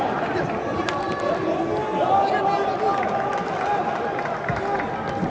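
Footballers shouting and calling to each other on the pitch, several voices overlapping, heard clearly with no crowd noise in an empty stadium, with a sharp knock of the ball being struck once or twice.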